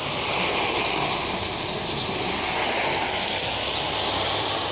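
Hose nozzle spraying a fine shower of water onto rows of plastic seedling cups of damp peat: a steady hiss and patter that swells and eases as the spray is swept across the cups.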